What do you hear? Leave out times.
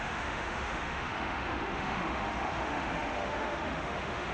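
Boeing 777-200LR's GE90 jet engines running at low power as the airliner slows and taxis off the runway after landing: a steady rushing noise with no clear pitch.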